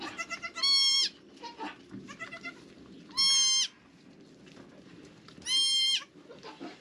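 Newborn goat kids bleating: four loud, high-pitched bleats of about half a second each, a couple of seconds apart, with fainter short calls in between.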